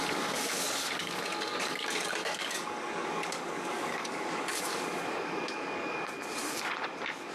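Office multifunction laser printer/copier printing a run of pages: a steady mechanical whir with clicks and short hissing rushes about every two seconds as sheets feed through.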